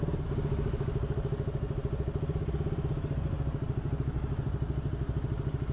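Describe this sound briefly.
Motorcycle engine running steadily while riding, with road noise.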